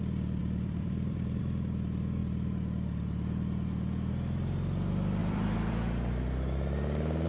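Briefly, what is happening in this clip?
Sport motorcycle engine heard from on board while riding on a highway, with wind noise.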